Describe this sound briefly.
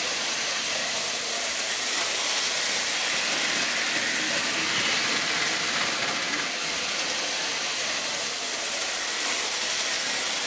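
Lionel model train running on its track, a steady rolling noise of motor and wheels.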